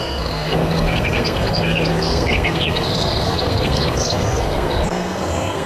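A songbird twittering: a fast run of short high chirps and trills from about a second in until about five seconds in, over steady outdoor background noise.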